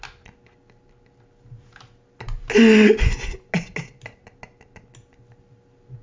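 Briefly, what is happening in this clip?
Scattered light clicks of a computer keyboard or mouse as a video is skipped back.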